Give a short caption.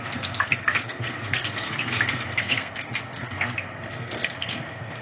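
Breaded chicken wings deep-frying in hot oil, a steady sizzle with many small crackles, as the fried pieces are lifted out with tongs.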